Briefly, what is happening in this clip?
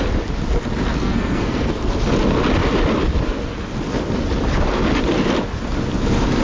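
Wind buffeting a moving action camera's microphone, over the scrape of snowboard edges on firm, groomed snow.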